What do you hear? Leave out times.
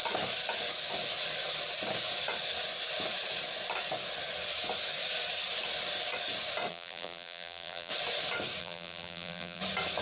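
Ginger-garlic paste frying with onions and tomatoes in oil and ghee in a pressure cooker: a steady sizzle, stirred with a spatula that scrapes and knocks against the pot.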